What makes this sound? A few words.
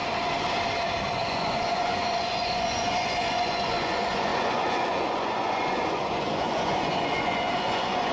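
freight train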